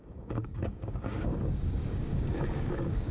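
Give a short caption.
Wind buffeting the microphone of a camera mounted on a moving bicycle.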